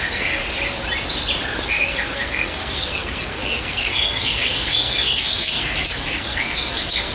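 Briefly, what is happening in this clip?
Several songbirds singing at once in woodland.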